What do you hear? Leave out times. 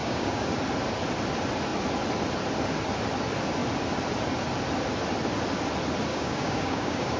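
Small waterfall pouring over a rock ledge into a pool: a steady, unbroken rush of falling water.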